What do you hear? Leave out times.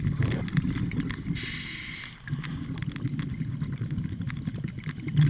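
Scuba diver breathing through a regulator underwater.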